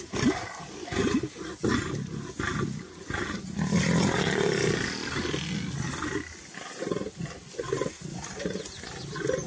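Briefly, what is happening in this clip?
Lions growling at each other while feeding together on a buffalo calf.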